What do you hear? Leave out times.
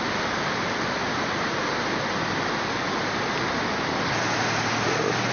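Steady rush of river rapids mixed with the distant running of heavy machinery.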